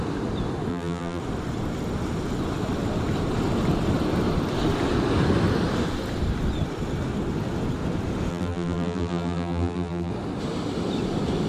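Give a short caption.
Surf breaking and washing up the beach, with wind buffeting the microphone.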